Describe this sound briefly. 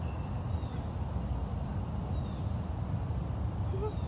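Outdoor ambience.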